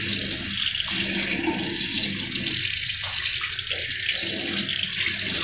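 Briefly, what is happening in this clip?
Water running steadily from a chrome bibcock tap and splashing into a ceramic washbasin.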